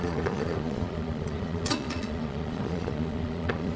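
Metal sauté pan being shaken and tossed on a gas range to coat broccoli in melted butter, knocking and sliding on the burner grate. Two sharp metal clinks come about two seconds in and near the end, over a steady low rumble.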